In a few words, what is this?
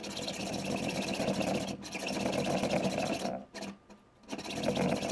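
power tool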